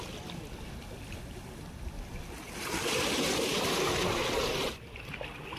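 Sea waves washing and splashing against the rocks of a boulder seawall, a steady rush that swells into a louder surge about two and a half seconds in and drops off sharply about two seconds later.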